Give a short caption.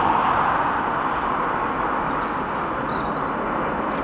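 Jet airliner engines on arrival.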